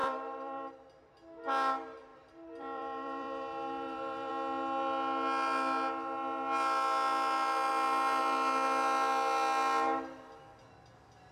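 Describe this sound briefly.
Leslie RS-5T five-chime horn on a GE 44-ton diesel locomotive sounding a series of blasts.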